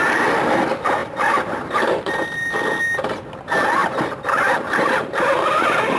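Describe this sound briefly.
Electric motors and drivetrain of a Traxxas E-Maxx RC monster truck whining in stop-start bursts of throttle as it crawls over rock.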